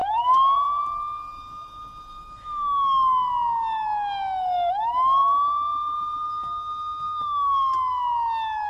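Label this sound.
siren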